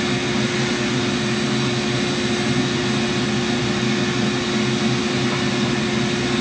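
Vacuum cleaner running steadily, a constant drone with a rushing hiss. Its hose nozzle sits in a pellet stove's firebox, drawing up the soot stirred loose by brushing.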